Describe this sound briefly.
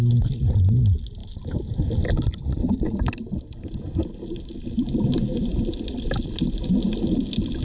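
Muffled, irregular rumbling and gurgling of water heard from below the surface through a waterproof camera housing, with a few sharp clicks.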